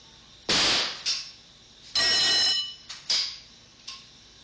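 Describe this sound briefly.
Loud bangs and knocks from fastening the bottom plate of a wood-stud wall at the floor.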